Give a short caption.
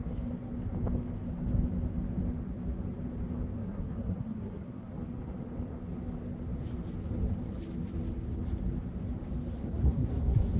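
Ship's machinery running with a steady low hum.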